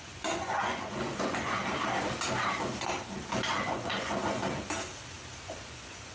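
Long metal ladle scraping and clinking against an aluminium frying pan as a thick chicken curry is stirred. The stirring stops about five seconds in.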